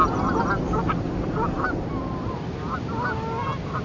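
Canada geese giving a series of faint, short honking calls, with a brief lull about two seconds in.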